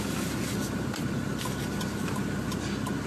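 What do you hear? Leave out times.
Nissan Patrol GQ's 2.8-litre RD28 turbo-diesel straight-six idling steadily, heard from inside the cab through a 3-inch exhaust with no mufflers. A light, regular ticking runs over it.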